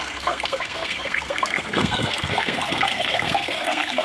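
Small pond's pump-fed water feature running: water pouring from a plant pot into the pond with steady trickling and splashing.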